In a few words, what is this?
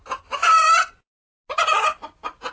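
gull flock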